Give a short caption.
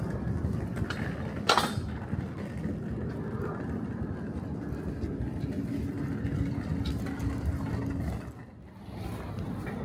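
City street ambience: a steady low rumble of distant traffic and town noise, broken by a few sharp clicks and knocks.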